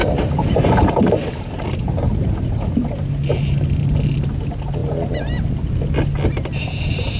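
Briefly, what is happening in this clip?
Low, steady rumble of wind and water around a small open fishing boat on the bay.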